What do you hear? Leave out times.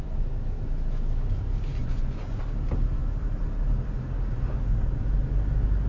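Toyota Tacoma pickup heard from inside the cab while driving slowly on a dirt trail: a steady low engine and road rumble.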